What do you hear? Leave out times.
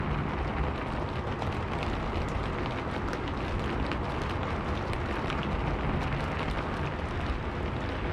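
Rain falling on a rooftop.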